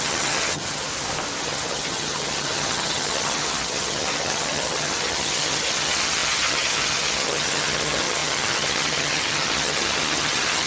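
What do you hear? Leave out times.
Typhoon-force wind and driving rain: a loud, steady rushing hiss.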